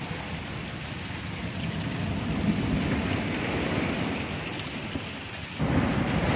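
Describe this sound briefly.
Storm-surge sea waves breaking over a low seawall, with foaming seawater rushing across flooded ground. The rushing noise swells loudly in several surges, one after another.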